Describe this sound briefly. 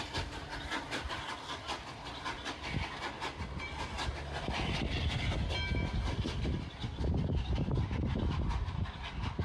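Steam whistle of a 2-8-0 Consolidation steam locomotive, Nevada Northern No. 93: one long blast.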